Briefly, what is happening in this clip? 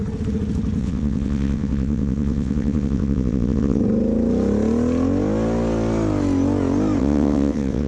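Quad bike (ATV) engine running close under the rider.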